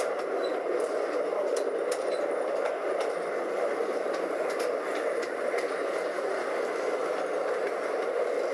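Narrow-gauge train running through a concrete-lined tunnel, heard from its open-sided coach: a steady, loud running noise with scattered sharp clicks.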